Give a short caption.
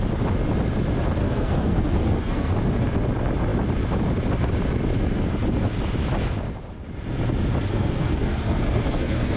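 Heavy wind rush on the microphone of a moving motorcycle, over the BMW S1000XR's inline-four engine.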